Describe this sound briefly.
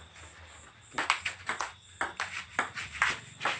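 Table tennis rally: a celluloid ball clicking off paddles and a bare board table in quick, irregular succession.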